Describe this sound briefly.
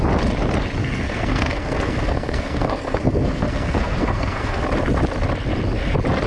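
Mountain bike ride: wind buffeting the camera microphone, knobby tyres rolling over dirt and loose rock, and the bike rattling over bumps.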